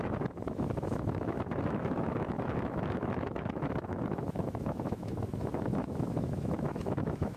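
Strong gusty wind buffeting the microphone: a loud, continuous rush with a fluttering, uneven level, from a winter windstorm with gusts near 50 mph.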